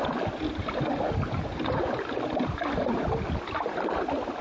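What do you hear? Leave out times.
Water splashing and lapping against a canoe's hull as it moves, with frequent small irregular knocks and taps.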